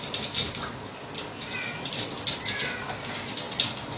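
Cumin seeds and asafoetida crackling in hot oil in a pressure cooker on a gas stove, a quick run of sharp pops throughout. Two short high-pitched calls come through faintly, about two and three seconds in.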